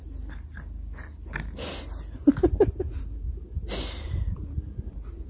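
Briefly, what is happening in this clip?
French bulldog puppy's mouth and nose sounds.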